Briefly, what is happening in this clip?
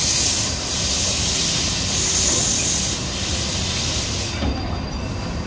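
Steam locomotive pulling out.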